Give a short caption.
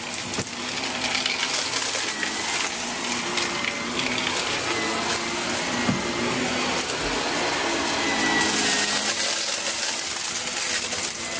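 Shark upright vacuum cleaner running over carpet, its motor hum wavering in pitch as it is pushed back and forth. Over it comes a steady crackle and rattle of small pieces of debris being sucked up.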